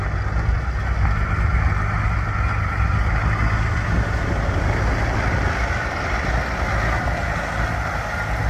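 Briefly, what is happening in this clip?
2007 Kenworth T800 sleeper tractor driving at low speed.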